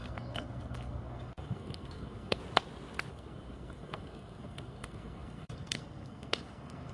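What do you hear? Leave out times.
Outdoor ambience: birds chirping faintly now and then over a low steady rumble, with scattered sharp clicks and knocks throughout.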